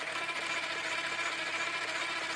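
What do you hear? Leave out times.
Farmall tractor engine running steadily, driving a V-belt that spins a 1.5 hp Sattley hit-and-miss engine over to belt-start it, with a fast mechanical clatter.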